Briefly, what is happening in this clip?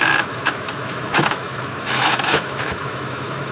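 Wood fire crackling over a steady hiss.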